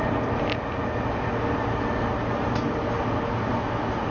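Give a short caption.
JR East E231 suburban-type electric train pulling away from a station, heard inside the passenger car: steady whine from the inverter and traction motors over wheel-on-rail rumble, with a few sharp clicks from the wheels over the rails.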